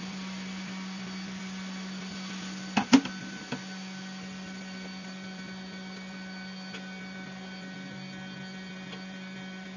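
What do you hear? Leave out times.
Steady electrical hum from workbench equipment.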